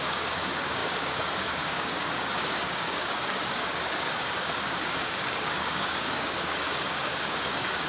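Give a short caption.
Small rocky stream rushing and splashing over boulders in little cascades, a steady unbroken babble of water.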